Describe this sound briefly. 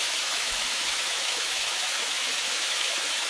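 Small stream waterfall splashing steadily down stepped rock ledges into a pool: an even, unbroken hiss of falling water, bright and with very little low rumble.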